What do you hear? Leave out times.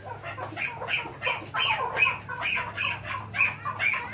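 Chukar partridges calling.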